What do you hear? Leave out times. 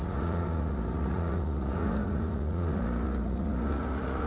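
Engine of the Cyber-Runner off-road truck under hard acceleration, its pitch climbing and dropping back in steps several times as it shifts.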